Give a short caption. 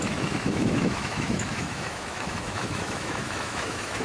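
Wind rushing over a handheld camcorder's microphone while skiing downhill, mixed with skis scraping over groomed snow.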